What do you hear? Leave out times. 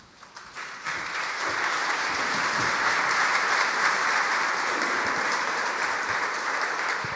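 Audience applauding.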